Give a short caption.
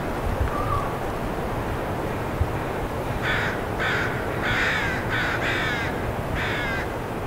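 Crows cawing faintly: a few harsh calls early.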